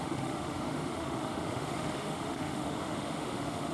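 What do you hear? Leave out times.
Engines of motorised wooden fishing boats running steadily under way, a constant drone with a low steady hum through it.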